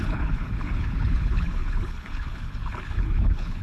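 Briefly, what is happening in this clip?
Sea kayak moving through choppy, wind-driven waves: water rushing and splashing along the hull.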